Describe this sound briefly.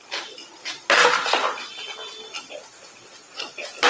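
Eating sounds close to the microphone: a fork scraping and clinking on a plate, with chewing.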